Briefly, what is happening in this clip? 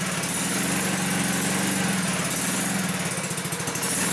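150cc go-kart engine being started: several short bursts with quiet gaps as it fires and dies.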